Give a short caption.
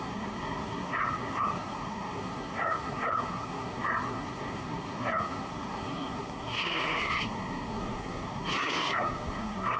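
Five sharp sniffs of menthol nasal snuff being snorted up the nostrils.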